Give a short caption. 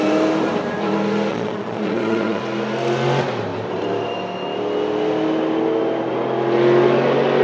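Sauber-Mercedes C11 Group C car's M119 5.0-litre twin-turbo V8 at racing speed, pulling up through the gears with repeated upshifts. Several times it sweeps past with a quick drop in pitch.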